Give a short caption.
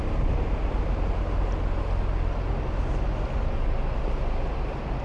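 City street traffic: a steady low rumble of passing vehicles, with a few faint clicks over it.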